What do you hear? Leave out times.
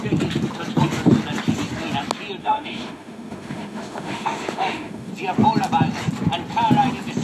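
A pit bull and a boxer play fighting.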